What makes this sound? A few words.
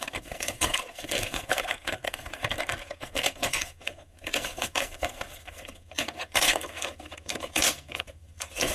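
static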